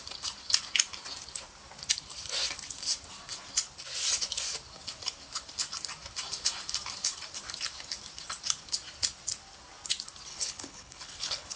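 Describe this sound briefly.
Close-miked mouth sounds of a person eating braised duck leg: a steady run of wet chewing, lip smacks and quick sucking clicks as the meat is bitten and gnawed off the bone.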